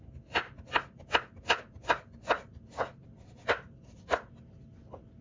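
Kitchen knife slicing a zucchini into rounds on a wooden cutting board: about nine sharp cuts, two to three a second, then one faint last cut.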